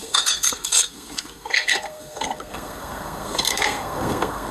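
A ratchet wrench and metal tools clicking and clinking in short irregular bursts, with a quick run of clicks near the end, as the clutch release fork's pivot stud is screwed into the aluminium bellhousing of a Porsche transaxle.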